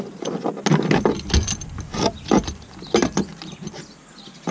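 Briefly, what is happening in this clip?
Irregular metallic clinks and clatter of bolts and hand tools on the BMW's propshaft flex disc and gearbox output flange. They come in two busy spells with a quieter stretch between, and some strikes ring briefly.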